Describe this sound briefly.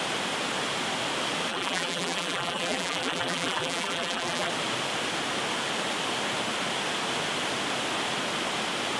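Waterfall pouring over a rock ledge into a pool: a steady, unbroken rush of falling water.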